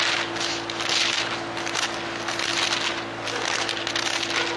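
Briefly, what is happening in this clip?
Thin Bible pages being turned and leafed through.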